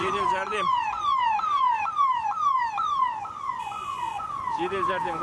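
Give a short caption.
Ambulance siren sounding a fast, repeating wail.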